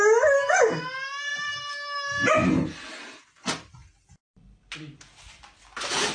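A dog's long, high howling whine, wavering in pitch at first and then held steady, lasting about three seconds and ending in a short harsh burst. A sharp click follows about a second later. Near the end come rustling noises.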